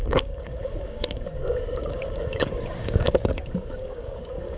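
Muffled underwater sound picked up by a submerged camera while snorkeling: a steady hum with scattered clicks and bubbling.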